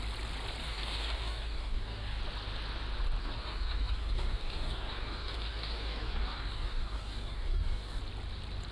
馬鼻灣海濱公園, Beigan Township - On the coast
On the coast, Sound of the waves
福建省, Mainland - Taiwan Border, 15 October 2014